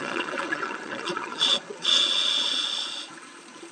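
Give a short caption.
Scuba regulator exhaust bubbles underwater.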